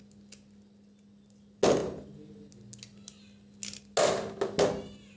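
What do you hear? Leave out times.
Small plastic clicks and scrapes from handling an opened remote-control Beyblade and a screwdriver while prying its old battery loose.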